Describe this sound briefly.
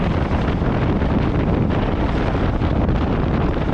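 Steady rush of wind buffeting the microphone on a motorcycle riding at road speed, with the bike's running noise underneath.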